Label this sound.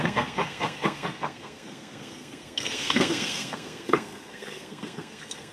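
steam locomotive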